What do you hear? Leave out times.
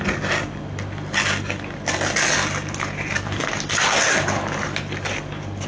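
Plastic sticker packet being torn open and its wrapper crinkled as the stickers are pulled out: several short rustling, tearing bursts.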